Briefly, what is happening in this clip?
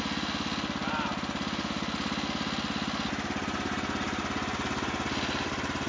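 Woodland Mills HM130MAX portable bandsaw mill's engine running steadily under load as the saw head is pushed through a log.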